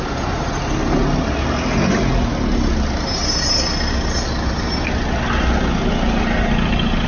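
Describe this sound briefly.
Street traffic.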